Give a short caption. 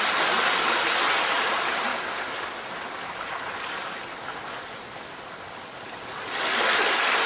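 Ocean waves washing onto a shore.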